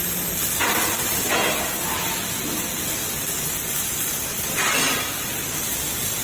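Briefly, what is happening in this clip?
Welding robot's arc welding a square-tube frame on a positioner.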